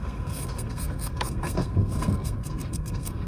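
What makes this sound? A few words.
scrub brush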